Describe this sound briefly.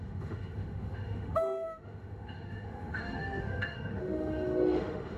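NJ Transit ALP-45DP dual-mode locomotive 4519 passing close at speed.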